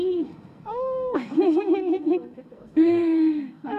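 Giant panda bleating: a short call, then a rising call that breaks into a quavering bleat, and a long steady call near the end.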